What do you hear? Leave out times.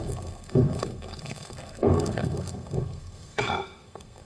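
Wire whisk stirring thick muffin batter in a glass bowl: wet, squelchy strokes, with the whisk knocking against the glass.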